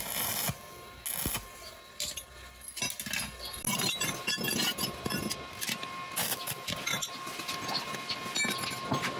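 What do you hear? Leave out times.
Steel angle-bar pieces being handled on a concrete floor.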